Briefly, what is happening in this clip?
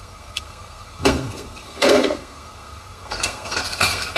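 Metal kitchen clatter at a wok.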